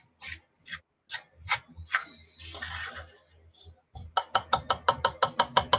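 Pet bird chirping: a few separate short chirps, then a fast run of about ten chirps near the end.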